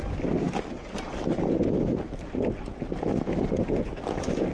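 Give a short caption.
Wind buffeting the microphone, with irregular bumps and rattles from riding over a rough forest trail.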